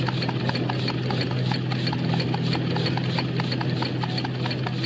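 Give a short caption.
Vintage stationary engines running with a steady low hum.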